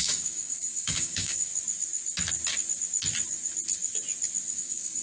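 Computer keyboard keys being typed: about six separate clicks in the first three and a half seconds, then a pause.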